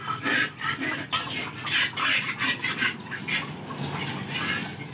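Metal spatula scraping and clinking against a wok in a run of irregular stirring strokes.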